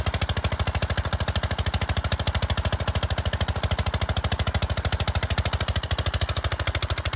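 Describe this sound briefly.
Single-cylinder stationary diesel engine with a large flywheel running steadily under load, chugging with a fast, even beat as it drives an irrigation water pump.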